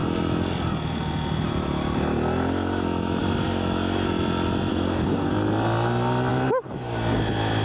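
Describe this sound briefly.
Honda CRF100F's small single-cylinder four-stroke engine running under load on a dirt trail, its pitch climbing gradually.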